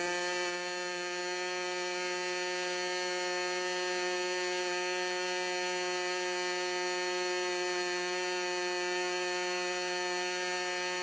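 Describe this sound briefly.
Modified K&B .61 two-stroke glow-fuel model airplane engine, spun by an electric starter, catching at once and revving up to a steady high-pitched run.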